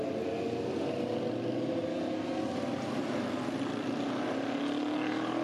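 A loud motor engine running steadily, cutting in suddenly and its pitch creeping slowly upward.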